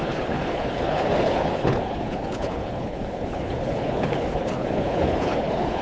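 Steady, low wind rumbling through a room, with a few faint ticks.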